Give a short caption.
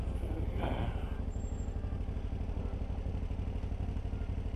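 KTM 990 SMT's V-twin engine running steadily at low revs, with an even low firing pulse and no revving.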